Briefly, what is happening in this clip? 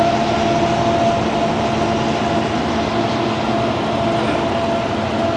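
Steady cabin drone of a moving coach bus: engine and road noise with a constant low hum running through it.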